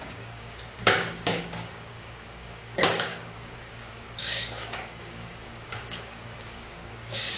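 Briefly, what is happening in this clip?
Metal slotted spoon clinking and scraping against an aluminium pot while mixing chopped meat, in about a dozen separate knocks at an uneven pace, over a faint steady low hum.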